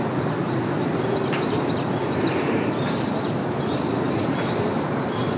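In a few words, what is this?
bird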